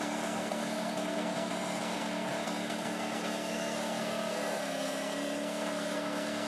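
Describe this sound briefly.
Lifted Ford pickup mud truck's engine held at high revs as it churns through deep mud.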